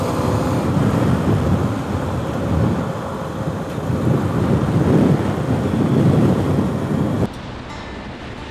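Adventure motorcycle riding on a gravel road: heavy wind buffeting on the microphone over the engine and the tyres on gravel. About seven and a half seconds in it drops suddenly to a quieter, steadier engine and road noise.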